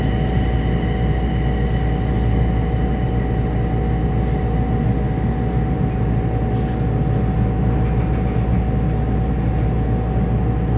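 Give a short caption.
Running noise of a Yokohama Municipal Subway 4000-series train heard inside the car: a steady rumble of wheels on rail with a steady whine from its Mitsubishi hybrid SiC VVVF inverter and traction motors.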